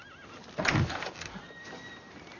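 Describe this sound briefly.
Horses on the move, hooves clopping.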